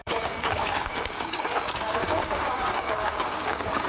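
Horse-drawn carriage under way, with its wheels and the horse's hooves clattering on a gravel track and people's voices, over a steady high-pitched whine. It begins abruptly just after the start.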